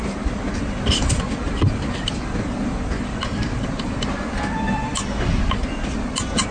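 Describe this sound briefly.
Light, irregular clicks and taps of small metal parts (thin steel rods, a brass clamp and screws) being fitted and tightened on an automatic key-presser's arm and handled against a computer mouse.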